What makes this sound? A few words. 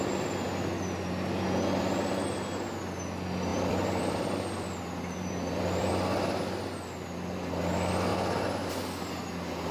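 truck engine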